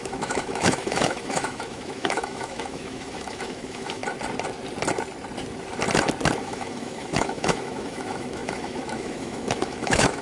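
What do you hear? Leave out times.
Clatter and rattling of a bicycle being ridden, heard from a camera mounted on the bike: frequent sharp knocks and rattles over a steady rush of road noise.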